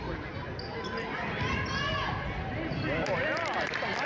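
A basketball bouncing on a hardwood gym court during play, with voices in the gym. Sharp knocks of the ball come in over the last second, as the sound gets louder.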